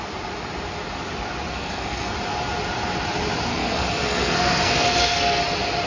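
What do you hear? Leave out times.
Amtrak Acela high-speed electric trainset (Alstom Avelia Liberty power car) running past close by along a station platform.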